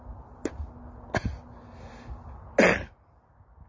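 Wind rumbling on the microphone with two short sharp clicks, then a single loud cough near the end.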